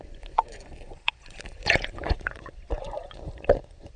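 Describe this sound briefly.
Steady rush of a flowing stream.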